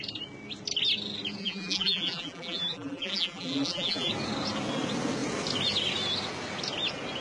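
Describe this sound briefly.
Caged scarlet-backed flowerpeckers calling with rapid, short, high chirps, over and over.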